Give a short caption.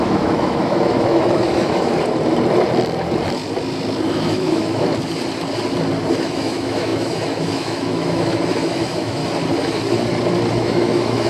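Small fishing boat's engine running steadily under way, a constant drone with water rushing and splashing along the hull.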